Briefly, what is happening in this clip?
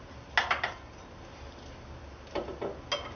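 Metal clanks and knocks of a new coil-spring strut assembly being worked into place against the front suspension and its mounts, about seven separate knocks at uneven intervals.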